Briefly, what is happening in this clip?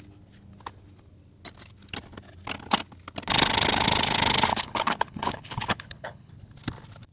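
Knocks, clicks and scraping as a sewer-hose carrier tube is handled and fitted onto a scrap-steel bracket under a trailer.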